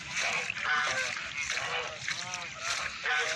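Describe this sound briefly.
A flock of domestic geese honking, with repeated calls from several birds overlapping throughout.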